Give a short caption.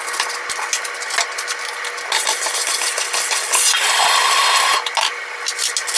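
Kitchen handling sounds: scattered knocks and clinks of a bowl and utensils and a few brief rustles.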